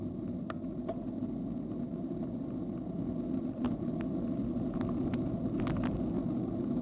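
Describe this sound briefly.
Steady low rumble of wind buffeting and road noise on a camera carried on a moving bicycle, with scattered clicks and rattles.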